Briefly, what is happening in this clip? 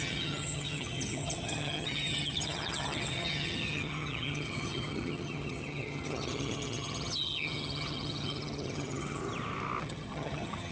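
Several songbirds singing and calling together, in overlapping chirps and rapid trills over a steady low background noise.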